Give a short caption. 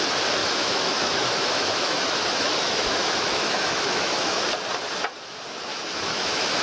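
Whitewater rapids rushing over rocks.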